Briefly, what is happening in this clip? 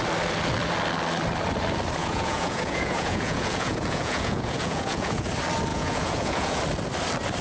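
Two-bladed light helicopter landing and settling onto its skids, engine and main rotor running steadily. Rotor downwash buffets the microphone.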